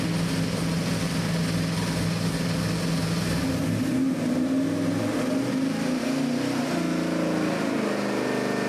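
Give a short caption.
441-cubic-inch LSx V8 crate engine with Holley EFI running on an engine dynamometer.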